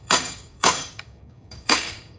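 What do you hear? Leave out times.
One-handed bar clamps being tightened onto an aluminium mold housing: five sharp plastic-and-metal clacks, unevenly spaced, as the trigger handles are squeezed.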